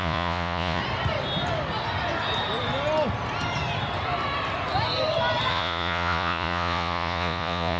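Many voices of players and spectators at an indoor volleyball match calling and chattering over one another, with a few short sharp thuds of the ball being struck.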